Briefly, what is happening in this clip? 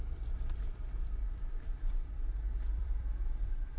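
Jeep Wrangler crawling along a dirt trail at walking pace, heard from inside the cab: a steady low rumble of engine and tyres, with scattered small clicks.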